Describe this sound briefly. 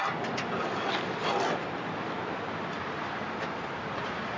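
Scattered knocks and clattering of hard objects being handled and set down over a steady background noise.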